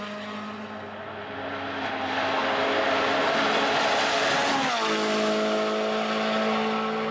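Rally car engines running hard at full throttle. The engine note drops sharply in pitch about halfway through, then holds steady. A spray of sharp crackles comes near the end.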